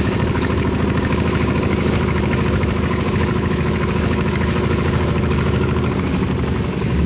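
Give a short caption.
Motorboat engine running steadily while underway, heard from on board.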